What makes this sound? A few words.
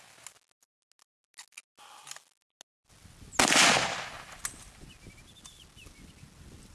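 rifle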